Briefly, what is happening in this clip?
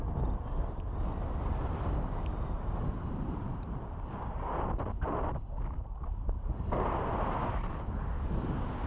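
Wind buffeting the microphone of a camera on a paraglider pilot in flight: a loud, steady rushing.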